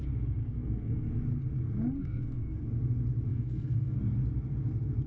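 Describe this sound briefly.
Nissan Skyline V35 350GT's 3.5-litre V6 with an aftermarket Fujitsubo exhaust, heard inside the cabin, accelerating hard.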